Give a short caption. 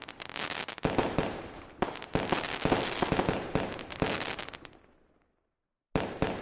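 Aerial fireworks shells bursting in quick succession: booms overlaid with dense crackling. The sound breaks off abruptly a few times before starting again.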